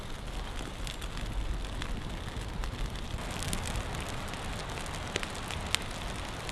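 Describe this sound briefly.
Birch bark and small kindling crackling and snapping as a freshly lit fire catches, over a steady hiss.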